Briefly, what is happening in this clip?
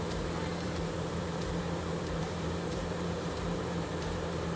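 Diesel engine of agricultural machinery running steadily under load, with a low, even drone.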